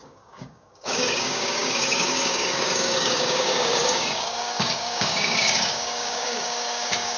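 Makita 6280D cordless drill boring into a brick wall. The motor starts about a second in and runs steadily under load, its pitch stepping up slightly about halfway, with a few knocks, then cuts off suddenly.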